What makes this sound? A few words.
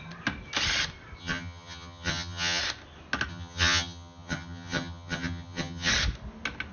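impact driver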